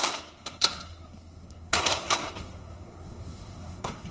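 Metal stepladder being handled and set in place, a series of sharp clanks and knocks in clusters, the last one near the end.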